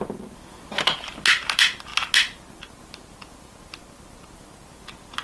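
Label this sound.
lighter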